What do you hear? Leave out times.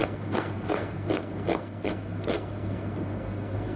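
Kitchen knife chopping an onion on a plastic cutting board.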